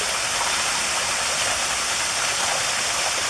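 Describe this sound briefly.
Small waterfall, thin streams of water falling over rock and splashing onto the stones below: a steady, even hiss of falling water, with little deep rumble.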